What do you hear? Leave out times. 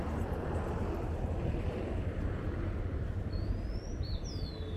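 Busy city-street traffic: a steady rumble of passing vehicles.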